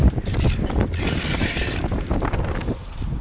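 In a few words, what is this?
trowel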